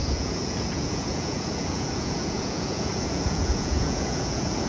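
Insects droning steadily in a high, even buzz, over a low uneven rumble.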